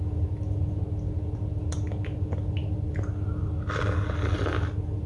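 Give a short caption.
Sips from a mug of hot coffee drink.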